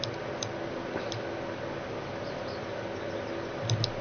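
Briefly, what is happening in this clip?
Computer mouse and keyboard clicks at an irregular pace, some coming in quick pairs, over a faint steady hum from the computer.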